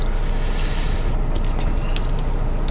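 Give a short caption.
Close-up eating sounds: a person chewing soft food.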